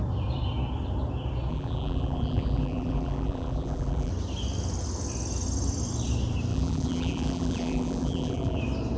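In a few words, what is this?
bird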